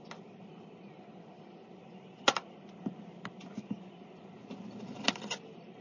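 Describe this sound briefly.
Scattered sharp knocks and taps of fruit and a kitchen knife against a plastic cutting board as a tomato is handled and cut, over a steady low hum.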